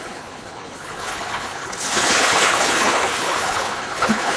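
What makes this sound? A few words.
water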